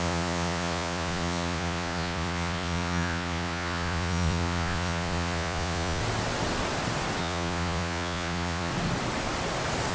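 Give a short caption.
Wind blowing across the microphone: a steady rushing hiss with a low rumble that swells and fades in gusts.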